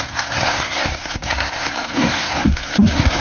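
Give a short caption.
Newspaper crinkling and rustling as it is pulled open from around a rock lump, with a few dull knocks.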